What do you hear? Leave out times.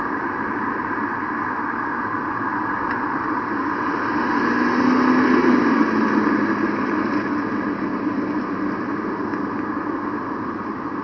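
Street traffic: a steady hum of passing cars.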